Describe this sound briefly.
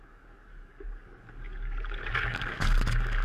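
Surf and white water rushing and splashing against a sea kayak's bow, with paddle splashes, heard from a camera on the kayak's foredeck right at the water.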